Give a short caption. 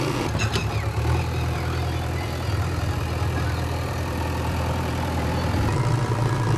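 JCB 3DX backhoe loader's diesel engine running as the machine works among rocks, a steady drone that changes abruptly a few times.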